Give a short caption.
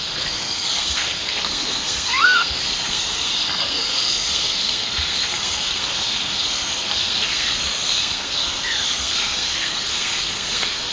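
Steady outdoor insect chirring, a high repeating trill, with a few short high squeaks over it.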